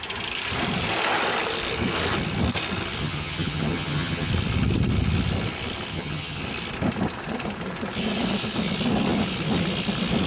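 BMX bike rolling over paving: tyre rumble on the ground with the rear hub's freewheel clicking, the rumble swelling about four and a half seconds in.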